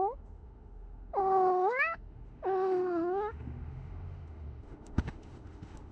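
Cat meowing three times, each meow under a second long, the second one rising in pitch at its end. A few short clicks follow near the end.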